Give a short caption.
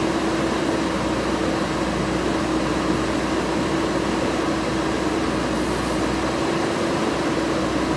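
JCB 3DX backhoe loader's diesel engine running steadily while the backhoe arm digs, with a constant steady tone over the engine noise.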